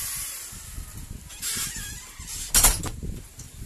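A wooden interior door swinging open as someone steps through, with rustling movement and one sharp knock about three seconds in as the door is shut.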